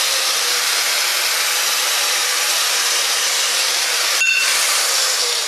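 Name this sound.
power tool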